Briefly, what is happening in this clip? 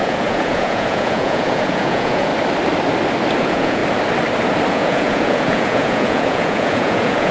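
Creek water rushing, a steady, even rush of flowing water with no breaks.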